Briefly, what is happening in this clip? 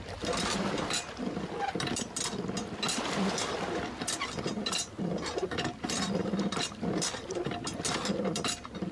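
Homemade miniature hand pump worked up and down by its handle: a fast, irregular run of small clicks and rattles. Water trickles from its spout into a small pool.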